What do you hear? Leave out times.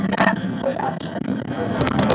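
Inside a moving bus: the engine and road noise drone steadily.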